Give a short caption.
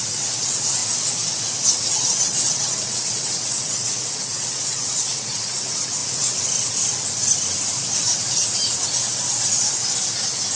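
A large colony of roosting bats squeaking and chattering without pause, a dense mass of many overlapping high-pitched squeals.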